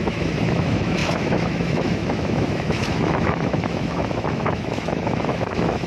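Motorised outrigger boat (bangka) under way: a steady engine drone under heavy wind buffeting the microphone, with water splashing irregularly off the outrigger float.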